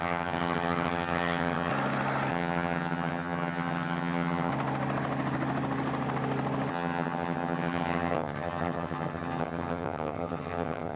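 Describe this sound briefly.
Robinson R44 Raven II helicopter in a low hover and hover-taxi, its two-blade main rotor and six-cylinder Lycoming IO-540 piston engine running steadily.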